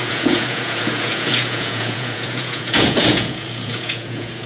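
A wooden door closing: two sharp knocks in quick succession about three seconds in, with a few lighter clicks, over a steady low hum.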